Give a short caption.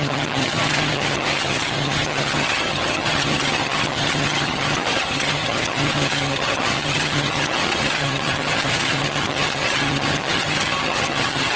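Weaving loom running, making selvedge denim: a rapid, dense clatter of metal parts over a low hum.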